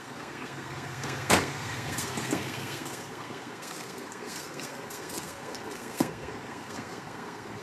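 Hands handling items in a hard plastic carrying case: a few sharp clicks and knocks, the loudest about one and a half seconds in, as a foam insert and small packed accessories are moved. A low steady hum runs underneath for about two seconds near the start.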